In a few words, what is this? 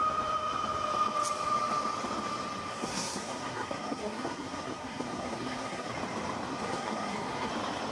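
passenger train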